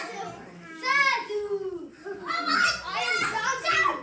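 Young children's voices as they play: high-pitched calls and chatter from several kids, some with pitch that slides up and down.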